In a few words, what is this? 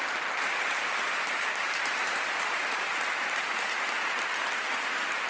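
applause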